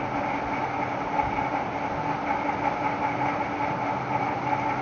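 Steady engine hum and traffic noise heard from inside a vehicle's cabin in slow-moving traffic, with a faint even drone throughout.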